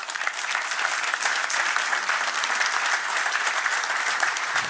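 Audience applauding steadily after a talk.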